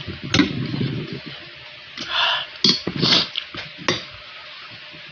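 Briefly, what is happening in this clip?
Instant noodles being slurped and eaten, with a metal spoon and fork clinking against a ceramic bowl many times.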